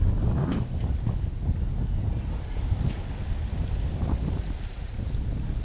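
Wind buffeting the microphone, a steady low rumble, with the sea washing at a rocky shore beneath it.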